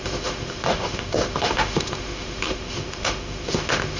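Light, irregular taps and clicks of die-cut cardstock being handled and picked off clear acrylic cutting plates after a run through a small die-cutting machine.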